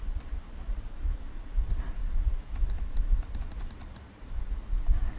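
Computer keyboard clicks: a few single keystrokes, then a quick run of about eight near the middle, over a low rumble.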